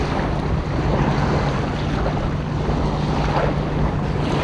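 Wind noise on the microphone over small waves at the water's edge, a steady rushing with a low hum underneath.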